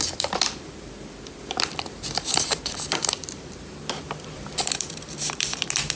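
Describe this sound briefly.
Folded origami paper crinkling and crackling as it is picked up and handled, in three short bouts of crisp crackles.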